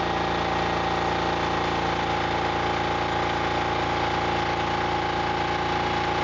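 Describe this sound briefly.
A spray unit's 4.7 hp electric-start diesel engine starting for the first time.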